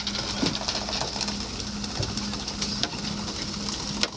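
Fishing boat under way: a steady engine hum with water noise along the hull and scattered clicks and knocks from gear on deck.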